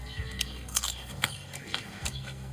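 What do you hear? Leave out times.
Crispy roasted quail being torn apart and eaten: a run of sharp, irregular crackles and crunches of skin and small bones.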